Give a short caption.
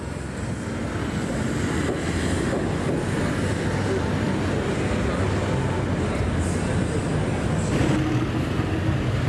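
Steady city traffic noise.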